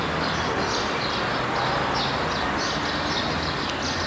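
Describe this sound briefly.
Steady low rumble of a car on the move, engine and road noise heard from inside.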